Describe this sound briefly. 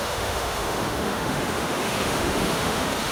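Small sea waves breaking and washing up a sandy beach.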